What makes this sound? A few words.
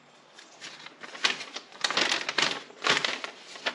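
paper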